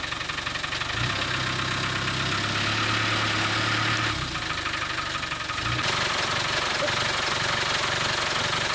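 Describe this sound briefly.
Engine of a tracked Land Rover running, its pitch and loudness shifting abruptly several times over the stretch.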